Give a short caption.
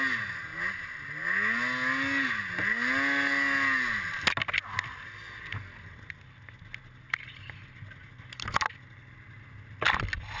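Polaris Assault two-stroke snowmobile engine revving up and down in several rising and falling blips.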